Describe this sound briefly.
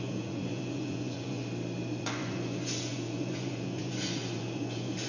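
Metal ladle scraping and clinking against a wok of stock.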